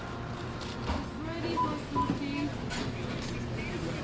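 Fast-food counter ambience: indistinct staff voices in the background over a steady low hum of kitchen equipment.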